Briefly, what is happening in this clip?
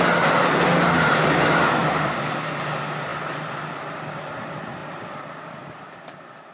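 A DE10 diesel-hydraulic locomotive passes close by.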